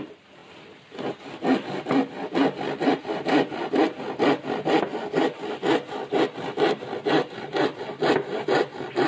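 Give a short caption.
Handsaw cutting lengthwise along a thin wooden board.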